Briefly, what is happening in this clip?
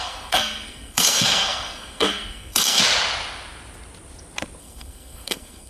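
Suppressed Ruger Mini-14 in 5.56/.223 firing single shots at a slow, steady pace.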